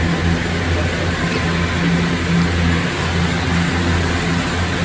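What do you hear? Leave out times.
Cable car machinery running in its station.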